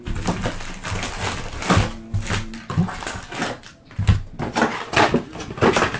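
Crinkling and rustling of cellophane-wrapped trading card packs and their cardboard box as a Panini Prizm cello box is opened and the packs are pulled out and set down in stacks, in a rapid irregular run of crackles.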